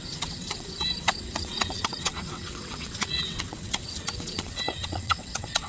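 Crunching and chewing of crispy pork belly crackling: an irregular run of sharp crackly clicks, several a second.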